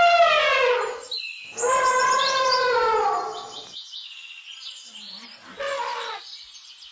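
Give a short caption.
Elephant trumpeting.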